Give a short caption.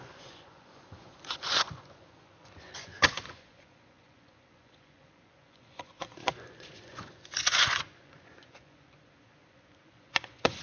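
Sanding discs being handled and fitted onto the pads of a three-pad floor sander: scattered rustling, crinkling and clicks, with a few short rasping tears.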